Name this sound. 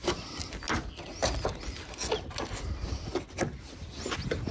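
rubbing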